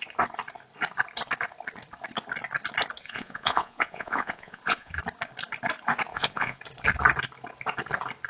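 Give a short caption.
A pot of chicken and potato soup bubbling on the stove: a dense, irregular crackle of small bubbles popping.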